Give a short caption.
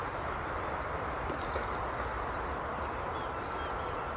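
Steady outdoor background noise with a low rumble.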